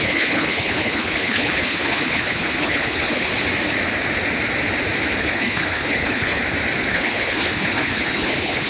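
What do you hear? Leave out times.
Water pouring from a row of holes in a plastic pipe into a concrete trout tank.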